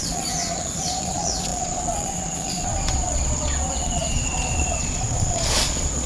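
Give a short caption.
Outdoor garden ambience: an insect's steady high-pitched drone.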